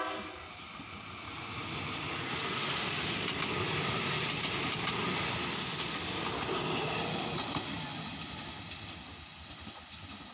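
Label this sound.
train horn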